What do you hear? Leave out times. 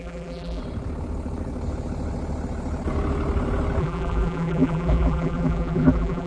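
Truck engine running steadily, heard from inside the cab.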